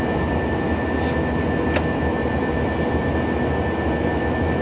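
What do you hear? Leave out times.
Steady cabin noise of an Airbus A319 climbing after takeoff: jet engine drone and rushing airflow with a few steady whining tones, unchanging in level.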